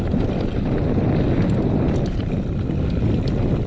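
Downhill mountain bike rolling fast over a dirt trail, heard through a bike-borne camera: a loud steady low rumble of wind on the microphone and tyres on dirt, with scattered small clicks and rattles from gravel and the bike.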